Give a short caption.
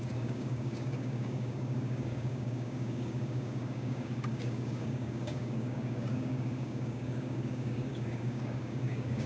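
Steady low hum of convenience-store equipment, with occasional faint clicks and clatters.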